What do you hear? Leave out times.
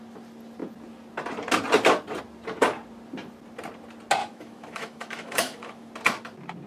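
Scattered plastic clicks and knocks as an HP Photosmart C5180 all-in-one printer is handled and taken apart.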